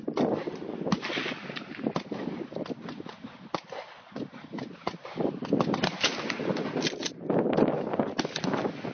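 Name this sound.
shotgun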